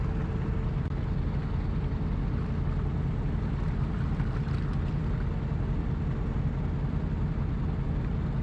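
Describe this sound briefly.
Kubota tractor's diesel engine running steadily at a constant speed.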